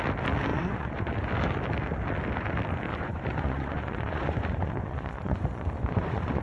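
Loud wind noise buffeting the microphone, a steady rushing roar.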